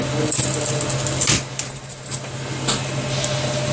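Cracked tablet touchscreen glass and its thin frame strip being handled and lifted away: a few sharp clicks and taps, the loudest about half a second and one and a half seconds in, with lighter ticks after. A steady low hum runs underneath.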